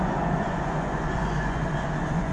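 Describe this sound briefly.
Interior running noise of a Kuala Lumpur MRT metro train in motion: a steady rumble of wheels on the track with a constant low hum, level and unchanging throughout.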